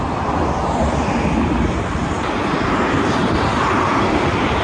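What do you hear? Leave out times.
A few light taps of a stylus on a smartphone touchscreen over quiet room tone.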